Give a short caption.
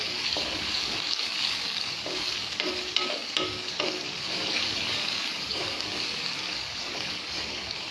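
Sliced onions sizzling in hot oil in a metal karahi, with a wooden spatula knocking and scraping against the pan as they are stirred.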